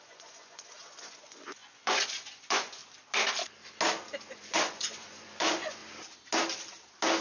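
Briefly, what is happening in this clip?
Hand hammer striking red-hot steel rebar on a steel post anvil as the bar is forged out.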